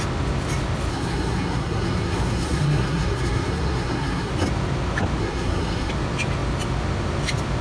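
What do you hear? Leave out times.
Objects handled on a wooden workbench while restoring a metal compass plane: a few sharp knocks as things are set down.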